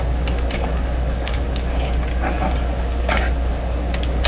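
Scattered light clicks and plastic handling noises from a test probe and handheld multimeter being worked against a plug-in outlet, with one sharper click about four seconds in, over a steady low hum.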